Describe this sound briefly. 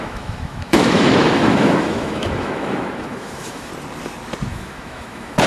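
Dominator First Strike 7-shot consumer fireworks cake firing two shots. Each shot makes two sharp bangs.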